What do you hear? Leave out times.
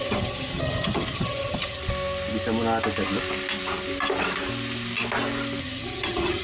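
Wooden spatula stirring beef cubes and onions frying in butter in a pot, with a light sizzle and repeated sharp knocks of the spatula against the pot.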